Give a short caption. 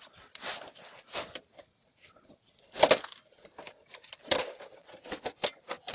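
Scattered metal clicks and knocks of hand tools at work on a 1999 Chevrolet Astro's rear differential as its oil is about to be drained.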